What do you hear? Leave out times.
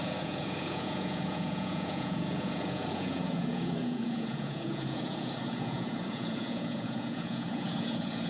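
Air Tractor agricultural plane's engine running steadily at ground idle, mixed with the hum of loading machinery.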